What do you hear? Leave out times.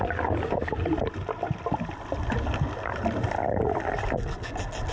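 Underwater sound around a diver catching a spiny lobster.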